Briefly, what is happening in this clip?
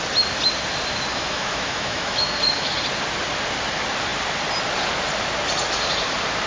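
Birds chirping in short scattered calls, about half a dozen, over a steady outdoor background hiss.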